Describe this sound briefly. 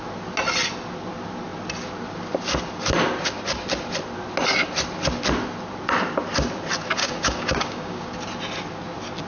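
Cleaver mincing shallots on a round wooden chopping block.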